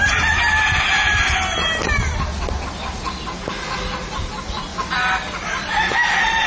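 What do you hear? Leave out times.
Roosters crowing: three long crows.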